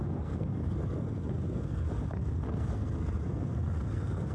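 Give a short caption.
Steady running noise of a moving road vehicle, engine and tyres, with wind on the microphone.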